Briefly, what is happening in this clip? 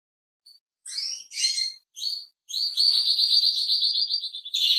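European goldfinch singing: a few short twittering notes.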